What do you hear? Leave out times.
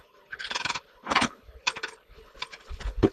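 Metal hand tools scraping, clinking and knocking against a porcelain toilet as it is taken apart, in an irregular run of short scrapes and clicks.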